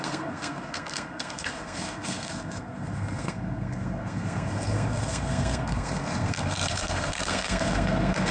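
Paper and stationery being handled close to the microphone: rustling with small taps and clicks, busier and louder in the last few seconds.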